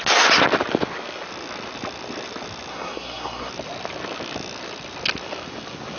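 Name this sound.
rustling grass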